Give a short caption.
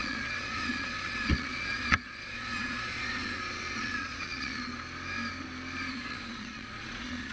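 ATV engine running at low, varying throttle on a muddy trail, its pitch wavering up and down.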